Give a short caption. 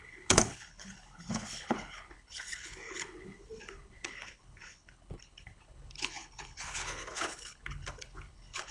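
Thin clear plastic keyboard membrane sheet being lifted, flexed and laid back on the keyboard's circuit layer, giving irregular rustles and soft clicks.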